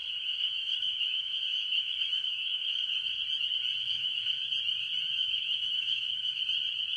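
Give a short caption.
A dense breeding chorus of spring peepers, with other tree frogs mixed in. Countless high peeps blend into one steady, shrill ring.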